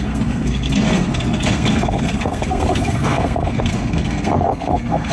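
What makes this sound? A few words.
handling noise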